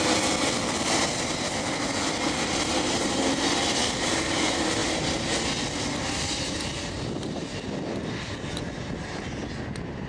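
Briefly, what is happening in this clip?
A pack of Rotax Max 125cc two-stroke racing karts on the warm-up lap, many engines buzzing together.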